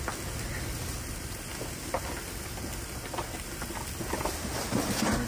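Venison brats sizzling in a cast iron pan: a faint steady crackle with scattered small pops, and a few sharper clicks and knocks about five seconds in.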